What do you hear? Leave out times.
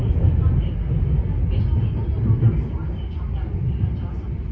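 A Kinki Sharyo/Kawasaki-built MTR Tuen Ma line train running, heard from inside the car.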